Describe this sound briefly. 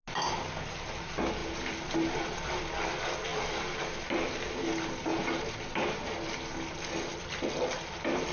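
Thick ginger and sugar-syrup mixture bubbling in ghee in a non-stick pan with a steady sizzle, stirred with a wooden spatula that scrapes the pan now and then.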